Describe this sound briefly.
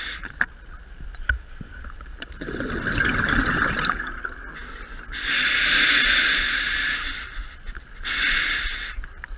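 A scuba diver's regulator, heard underwater: slow hissing inhalations alternating with gurgling bursts of exhaled bubbles, about three unhurried breaths.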